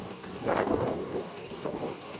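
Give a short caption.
Steady wind rumbling on the microphone out on open water.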